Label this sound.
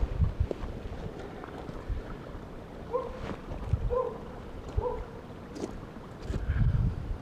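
animal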